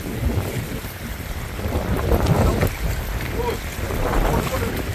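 Wind buffeting the microphone, a steady low rumble with faint voices heard now and then in the background.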